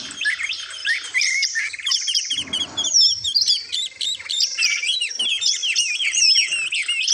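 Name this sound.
songbird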